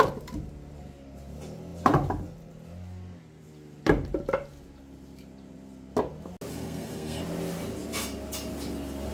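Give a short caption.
A string of separate sharp knocks and clatters of hard household objects being handled and set down, over a steady background hum.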